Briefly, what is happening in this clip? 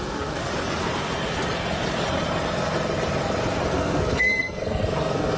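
A homemade tracked mech-style vehicle running.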